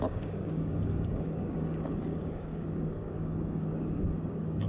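Steady low hum of a boat motor running under the fishing, with an even haze of wind and water noise and a couple of faint knocks.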